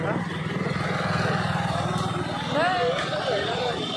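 A motorcycle engine idling steadily, with men's voices talking over it near the end.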